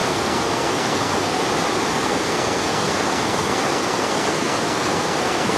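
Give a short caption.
Loud, steady rush of whitewater: river rapids pouring over a rock ledge.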